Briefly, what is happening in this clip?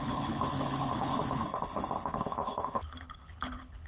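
Stainless steel stovetop moka pot gurgling and sputtering rapidly over a small gas burner as the brewed coffee comes up.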